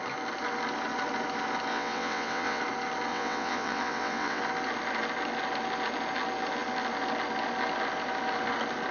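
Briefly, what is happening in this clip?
Power-downfeed drill press running steadily with a constant gear whine, its bit feeding through a block of 4140 steel.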